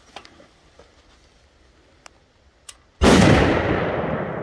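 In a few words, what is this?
rifle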